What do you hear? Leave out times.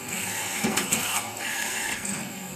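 Automatic cotton wick making machine running through its cycle.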